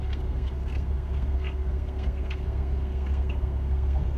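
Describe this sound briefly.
A man chewing a bite of a burrito, faint small wet clicks from his mouth, over a steady low hum inside a car's cabin.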